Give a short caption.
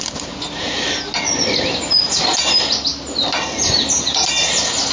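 Ratchet wrench clicking again and again, with metal knocks, as an old, stubborn bolt holding a spring tine to a haymaking machine's tine arm is worked loose.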